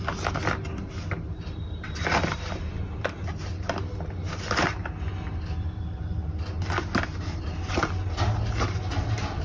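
A small cardboard product box handled and turned over in the hands: scattered light rustles and taps, over a low steady hum.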